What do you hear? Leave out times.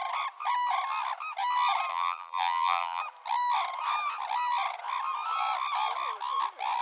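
A group of red-crowned cranes calling: many high-pitched honking calls overlapping in a steady chorus.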